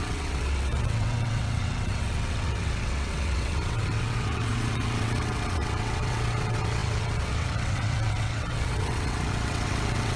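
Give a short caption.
Small engine running steadily, the drive of an engine-driven hot-water thawing unit at work thawing a frozen catch basin.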